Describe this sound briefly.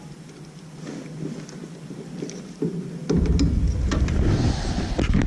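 Handling noise at an opened furnace.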